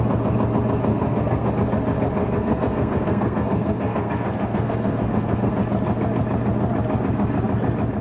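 An old engine idling steadily with an even, rapid beat, growing a little fainter near the end.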